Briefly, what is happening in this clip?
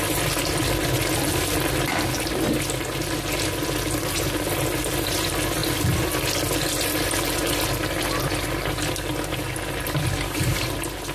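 Egg-and-flour battered eggplant slices shallow-frying in hot oil: a steady sizzle that keeps up throughout.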